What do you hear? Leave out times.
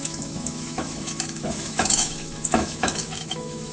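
A silicone spatula stirring fusilli through a creamy tomato sauce in a stainless steel pan: irregular scrapes and clicks against the pan over the steady sizzle of the cooking sauce.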